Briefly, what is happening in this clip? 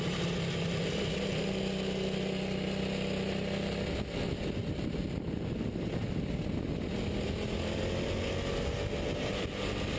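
Go-kart engine running hard under the driver, heard from a camera mounted on the kart, its pitch repeatedly climbing as the throttle is opened and dropping as it lifts.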